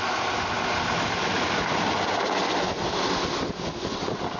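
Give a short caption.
Tobu 8000-series electric train passing through a station without stopping.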